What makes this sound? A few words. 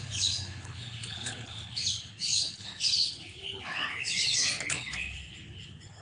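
birds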